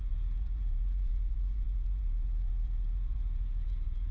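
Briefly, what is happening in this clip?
Fire apparatus's diesel engine running steadily, a constant low rumble.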